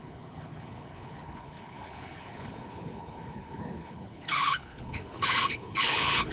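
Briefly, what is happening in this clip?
Toyota Land Cruiser's engine running at low revs as the truck crawls over rocks.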